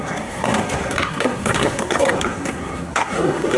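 Skateboard wheels rolling on concrete, with a series of sharp clacks from the board hitting the ground; the loudest clack comes about three seconds in.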